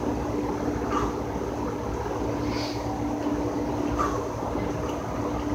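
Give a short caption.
A steady low hum runs throughout, with a few faint scattered clicks.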